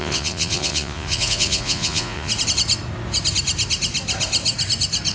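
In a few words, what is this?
myna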